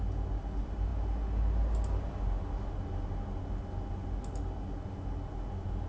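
Three computer mouse clicks a couple of seconds apart, over a steady low hum.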